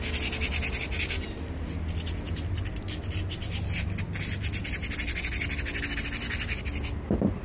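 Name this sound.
scrubbing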